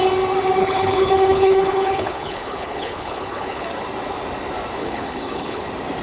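WAP-7 electric locomotive sounding one long horn blast that cuts off about two seconds in, followed by the steady rumble of the approaching express train on the rails.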